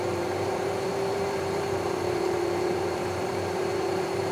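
Extrema EP-216 top and bottom planer running with no stock, its feed set to a fast gearbox speed: a steady machine drone with a strong, unchanging whine over it.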